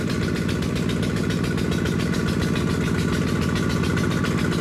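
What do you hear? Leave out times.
Two-wheel walking tractor's single-cylinder diesel engine running steadily under load, pulling a plough through wet paddy mud. It grows gradually louder.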